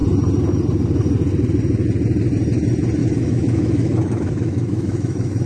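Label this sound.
diesel locomotive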